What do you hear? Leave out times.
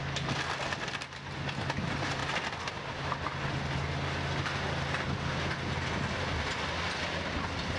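Demolition excavators tearing up a 2000 class 'Jumbo' diesel railcar's body: continuous crunching, cracking and tearing of the car's structure, over the steady drone of the excavators' diesel engines.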